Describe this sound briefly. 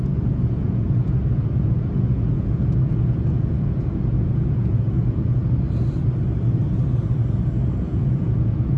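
Airbus A330-300 cabin noise heard from a seat over the wing in flight: the steady low drone of its Rolls-Royce Trent 700 engines mixed with airflow noise.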